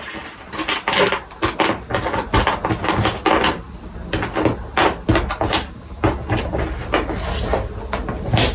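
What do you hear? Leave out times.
Jigsaw puzzle pieces being picked up, shuffled and set down: irregular light clicks and taps, some in quick clusters.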